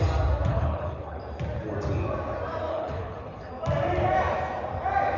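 Basketball bouncing on a gym's hardwood floor, a few separate bounces echoing around a large hall, with players' voices in the background.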